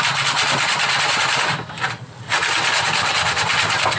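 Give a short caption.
Steel blade being sharpened on a whetstone.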